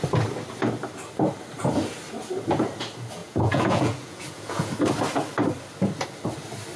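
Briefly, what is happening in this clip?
Irregular knocks and clunks inside a small wooden yacht cabin.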